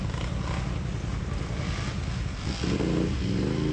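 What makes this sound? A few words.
truck engine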